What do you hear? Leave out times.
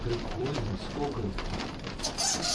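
Bats squeaking, among loud rustling and handling noise from someone moving about.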